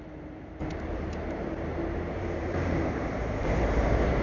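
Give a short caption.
Wind rushing over a helmet-mounted camera's microphone, mixed with city traffic noise, while riding a bicycle.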